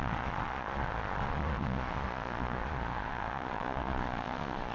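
Road traffic passing close by: cars and a delivery van driving past, a steady rush of tyre and engine noise.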